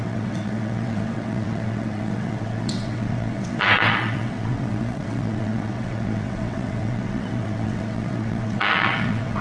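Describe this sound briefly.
Sauces tipped from small glass bowls into a glass measuring jug of sauce.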